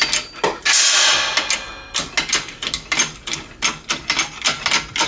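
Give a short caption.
Vortech supercharger shaft being pressed out of its ball bearings in a hydraulic press.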